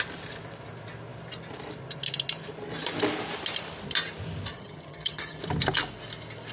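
Scattered small metallic clicks and clinks as the brake lever and its return spring are worked into place by hand on a washing machine's spin motor, with a short cluster of taps about five and a half seconds in.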